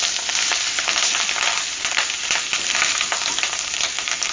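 Fish roe frying with onions and spices in a stainless steel saucepan: a steady sizzle full of small crackling pops, the tiny eggs bursting in the heat, as a metal spoon stirs the pan.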